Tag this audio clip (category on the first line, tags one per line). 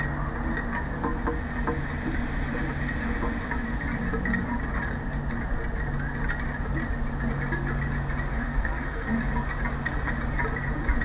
Soundscapes > Nature
phenological-recording
nature
soundscape
field-recording
natural-soundscape
weather-data
Dendrophone
modified-soundscape
alice-holt-forest
data-to-sound
raspberry-pi
artistic-intervention
sound-installation